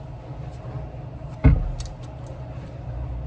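Handling of an AirPods charging case and earbuds: one heavy thud a little over one and a half seconds in, followed by a couple of small sharp clicks, over a steady low hum.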